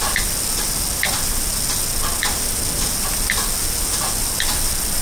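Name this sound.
keyboard click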